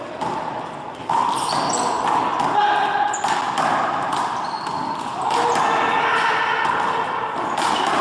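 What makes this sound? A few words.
handball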